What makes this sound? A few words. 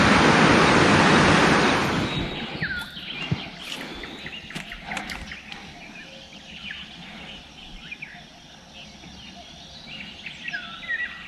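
birds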